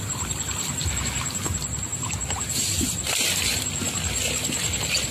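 Small knocks and rustles from a man handling a bamboo-framed fishing lift net and its mesh in shallow water, with one sharp knock about three and a half seconds in. A faint steady high-pitched tone runs underneath.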